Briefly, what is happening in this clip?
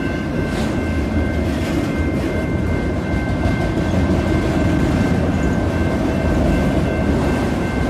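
Freight train of autorack cars rolling past: a steady rumble of steel wheels on rail with irregular clicks as the wheels cross rail joints. A steady high ringing tone sits over it.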